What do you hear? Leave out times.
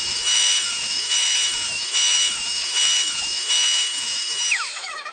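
Radial arm saw with a stacked dado set running, cutting a recess into a pressure-treated 4x4 in repeated passes: a steady high motor whine.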